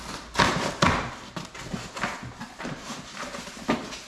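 Cardboard box being opened by hand: flaps pulled up and torn free, with rustling and a few knocks and thuds, the loudest about half a second to a second in.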